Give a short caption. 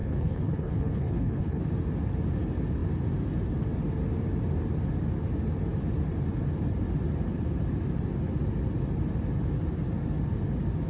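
Steady cabin noise inside an Airbus A321-200 airliner: a loud, even low rumble of engines and airflow with a faint steady hum over it.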